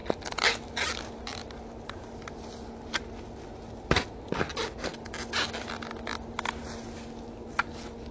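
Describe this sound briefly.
Steel spade cutting into and scraping through forest soil.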